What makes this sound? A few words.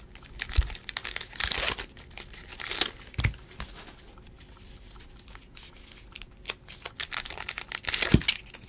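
card pack wrapper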